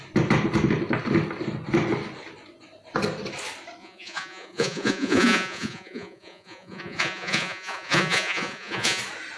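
Irregular plastic knocks and clicks from a small blender jar being handled and its lid pressed on, the loudest about five and a half seconds in.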